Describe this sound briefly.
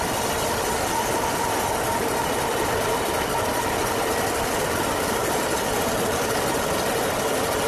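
Large electric horizontal band sawmill running and cutting through a big log.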